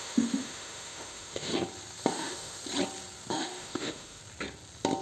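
Sizzling hiss of water just poured into a hot wok of frying chillies and tomatoes, dying away. Over it, a metal spatula stirs the pan, scraping and clinking against the wok with a brief metallic ring, about once or twice a second.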